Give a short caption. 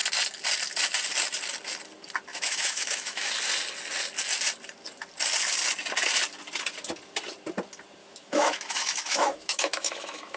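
Dry oat cereal poured from a bag into a ceramic mug.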